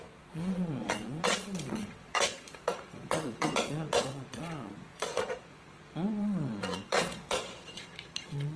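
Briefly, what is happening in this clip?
Metal spoon clinking and scraping against an aluminium wok as fried crickets are stirred, with many sharp clicks throughout. A man's low wordless murmuring comes between the clinks.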